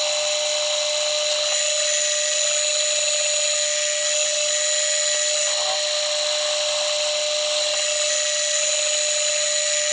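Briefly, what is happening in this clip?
Milling/drilling machine spindle running steadily, drilling a steel brake hub, heard sped up to a steady high-pitched whine.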